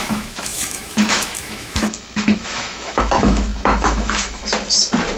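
Metal spoon scooping mashed potato and dropping it into a springform pan: a scatter of faint, soft taps and scrapes.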